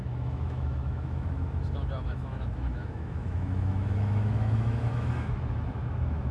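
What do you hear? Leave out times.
In-cabin drone of a 1993 Mazda Miata's four-cylinder engine and resonator-deleted exhaust while driving, with road and tyre noise.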